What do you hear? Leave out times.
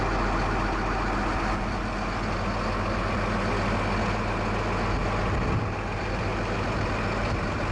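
Case CX330 excavator's Isuzu six-cylinder turbo diesel engine running steadily.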